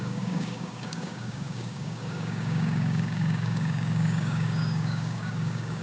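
Steady low hum of a vehicle engine running, growing louder in the middle. A couple of faint high bird chirps come near the end.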